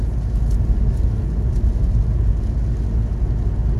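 Steady low rumble of a car driving at moderate speed, with engine and tyre noise on a wet road heard from inside the cabin during heavy rain.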